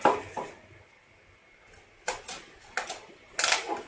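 Masking tape and paper being handled: a few short, faint crackles and rustles as strips of tape are pressed onto a paper ring around a CD, the loudest a little before the end.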